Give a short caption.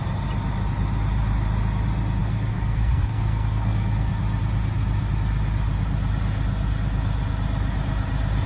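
Semi truck's engine running steadily as it drives through a flooded street, with water spraying off the tyres and heavy rain on the cab.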